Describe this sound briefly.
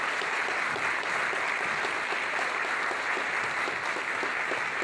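A hall audience applauding: a few first claps.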